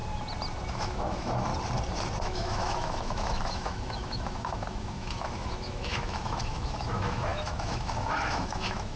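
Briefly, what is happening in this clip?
Quail chicks moving over shredded paper: soft rustling and scattered light taps and clicks, with a few faint, short, high peeps.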